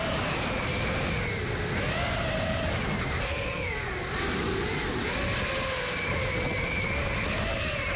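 FPV quadcopter's electric motors and propellers whining, the pitch rising and falling with the throttle as it flies.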